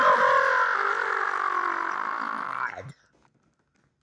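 A long, drawn-out human yell that sags slightly in pitch and grows hoarse and raspy, then cuts off abruptly about three seconds in.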